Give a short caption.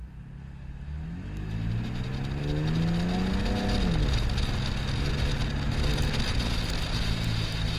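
Toyota FJ Cruiser's 4.0-litre V6 engine driving the truck over soft desert sand.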